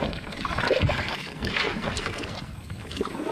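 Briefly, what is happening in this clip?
Kayak paddle strokes, the blades dipping and splashing in calm river water, with dripping and a few sharp knocks.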